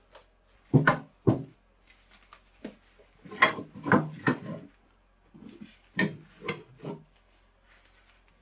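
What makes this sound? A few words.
cordless drill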